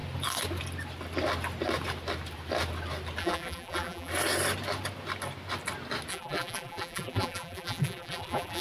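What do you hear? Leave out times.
Close-up eating sounds: fingers squishing and mixing boiled rice on a metal plate, and wet chewing and lip-smacking, heard as a run of short clicks and smacks with a few louder crackly bursts. A low steady hum runs underneath.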